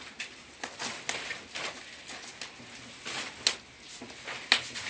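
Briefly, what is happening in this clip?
Footsteps and handling noises in a small bare room: irregular light taps, scuffs and rustles as a woman moves about and picks up cloth, a sack and a sieve.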